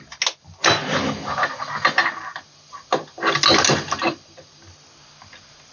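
Metal clicks and clatter of a Ford 94 flathead carburetor being handled and its parts fitted together, in two short bursts, about half a second in and near three and a half seconds in, then nothing.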